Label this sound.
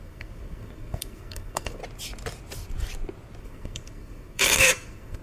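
camera shutter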